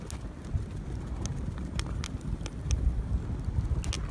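Wood campfire crackling, with a few sharp pops scattered through, two of them close together near the start and two more near the end.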